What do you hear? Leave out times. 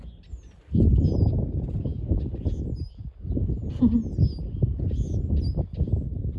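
Small birds chirping on and off in the background.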